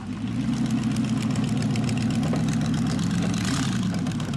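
Supercharged hot-rod engine of a rat rod pickup idling loudly and steadily, coming in suddenly at the start.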